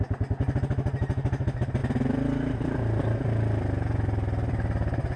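Quad bike engine running close by under load with a rapid, even pulsing beat. It revs up briefly about two seconds in and settles back.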